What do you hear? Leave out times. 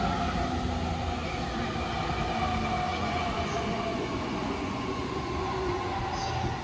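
Electric commuter train's wheels rolling slowly over freshly Speno-ground rails, giving a resonant hum. The pitch falls steadily as the train slows into the platform.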